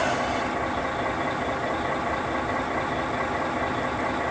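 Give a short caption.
Semi-truck's diesel engine idling steadily, heard from inside the cab.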